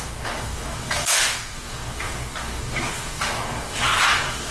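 Small clicks and knocks of a metal vanity light bar being handled and fitted against the wall, with one sharp clack about a second in and a brief scrape near the end.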